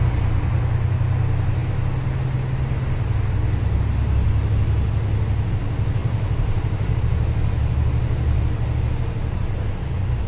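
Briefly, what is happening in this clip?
City bus engine running and road noise while cruising, a steady low drone.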